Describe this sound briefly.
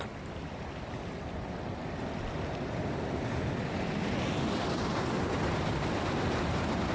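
Ocean surf.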